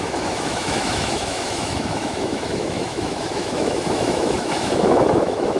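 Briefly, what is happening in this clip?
Fast, churning floodwater rushing and breaking over rubble.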